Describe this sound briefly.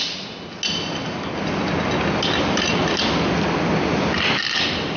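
Scattered metal clicks and clinks from hands working the handlebar fittings into an electric scooter's steel steering tube and handling Allen keys on a wooden bench.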